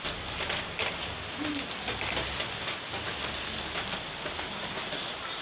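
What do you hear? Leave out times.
Chicken inasal skewers sizzling on a grill: a steady hiss with frequent sharp pops and crackles.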